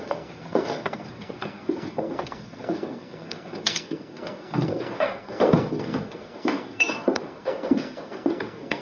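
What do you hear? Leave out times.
Café room sound: indistinct background chatter with scattered knocks and clicks of movement and tableware.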